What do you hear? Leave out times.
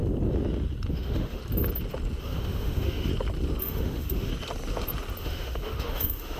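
Mountain bike descending a rocky trail at speed: a continuous rumble of tyres over stones, with short knocks and rattles as the bike hits bumps, and wind buffeting the microphone.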